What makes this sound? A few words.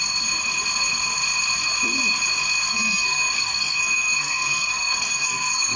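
school bell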